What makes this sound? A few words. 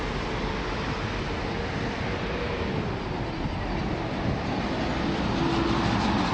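road traffic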